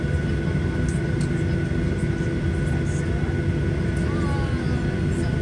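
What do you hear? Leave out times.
Cabin sound of a Boeing 737-800 taxiing, heard from a window seat: its CFM56 engines give a steady deep rumble with a thin steady whine.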